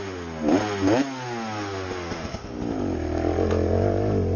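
Dirt bike engine revved in quick blips, then pulling steadily under throttle and climbing in pitch again near the end as the bike rides off along the trail.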